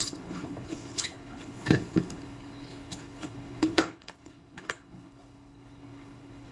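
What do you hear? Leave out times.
Irregular small metal clicks and taps of a screwdriver and small parts being worked on the top of a Kodak Retina Reflex S camera body.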